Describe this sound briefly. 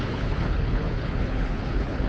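Steady low rumble of road traffic and outdoor airport ambience.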